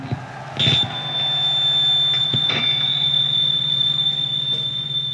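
A steady, high-pitched feedback whistle from an electric guitar amplifier, starting with a click about a second in and holding one tone, over a low amplifier hum.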